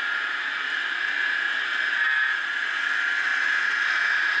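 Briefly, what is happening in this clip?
HO scale model freight train running past on the track, a steady high-pitched whine and hiss from the locomotives and the wheels on the rails. It is loudest while the diesel units go by and eases a little as the freight cars follow.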